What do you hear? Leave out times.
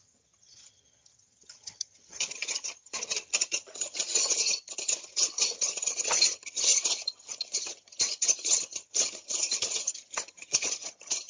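Metal-bodied Geiger-Müller counter tubes clinking and rattling against each other as a hand rummages through a boxful of them.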